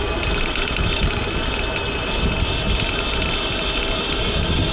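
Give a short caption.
Riding noise from a bike-mounted camera: wind rumbling on the microphone.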